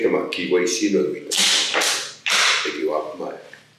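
A man speaking in an Indigenous language, with several sharp hissing consonants, falling silent just before the end.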